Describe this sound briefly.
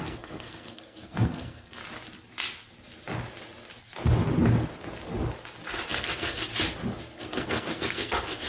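Hands crushing chunks of gym chalk, plain and dyed, into loose powder in a cardboard box: irregular crunches and soft thuds as pieces break.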